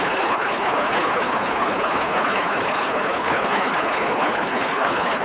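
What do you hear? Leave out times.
Steady, dense applause from a large audience, holding at an even level.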